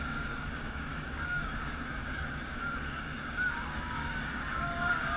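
A large outdoor crowd of spectators murmuring and chattering, over a steady low rumble. A few thin, drawn-out high tones sound over the murmur in the second half.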